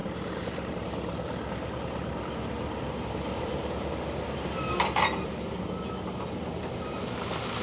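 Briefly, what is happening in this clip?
A Monighan 9W walking dragline running steadily as it works its loaded bucket.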